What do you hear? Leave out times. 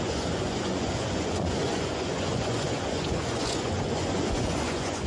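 Snow being swept off a small truck's windshield and cab with a long-handled snow brush: a steady rushing rustle of brushed and falling snow.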